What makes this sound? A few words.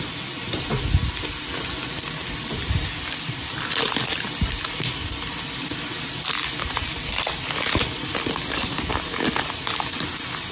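foil wrapper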